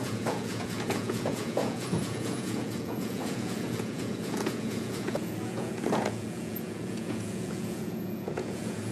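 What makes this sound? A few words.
pincers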